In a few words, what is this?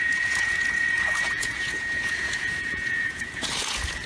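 plastic bag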